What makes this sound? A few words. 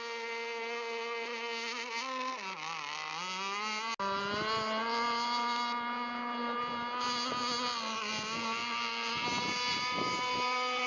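model boat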